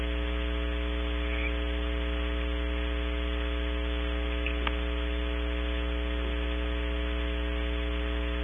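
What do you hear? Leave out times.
Steady, faint electrical hum made of several fixed tones, with a few soft ticks now and then.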